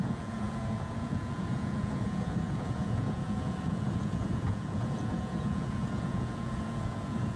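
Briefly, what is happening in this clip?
Heavy trenching machines running and digging in soil.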